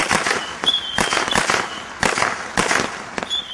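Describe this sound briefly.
Meteor Blitz 100-shot combination roman candle barrage firing.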